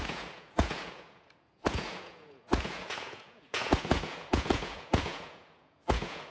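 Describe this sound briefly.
Semi-automatic pistol firing rapidly during a competition stage: about thirty shots, mostly in quick pairs and short strings with brief pauses between, each sharp crack trailing off in a short echo.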